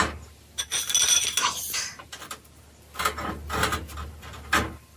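Tableware being handled and set down: dishes, glass and cutlery clinking, with a few sharp clicks and a short cluster of ringing chinks about a second in.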